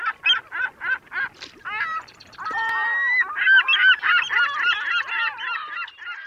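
Geese honking: a string of single honks about three a second, then from about three seconds in many overlapping honks as a flock calls together.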